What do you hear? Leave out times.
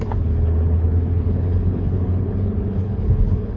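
Cabin noise inside a moving Audi A5 quattro: a steady engine hum over tyre and road rumble.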